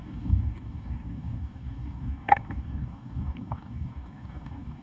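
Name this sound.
scuba bubbles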